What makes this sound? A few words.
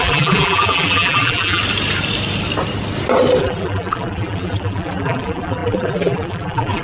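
pouring drink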